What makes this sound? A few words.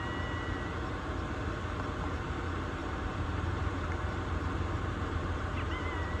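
hum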